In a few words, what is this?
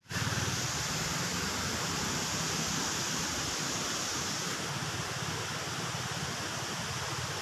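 waterfall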